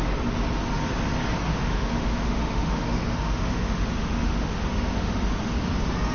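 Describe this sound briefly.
Spray booth ventilation fans running: a loud, steady rush of moving air with a deep rumble underneath.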